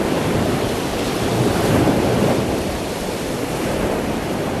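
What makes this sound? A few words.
rushing noise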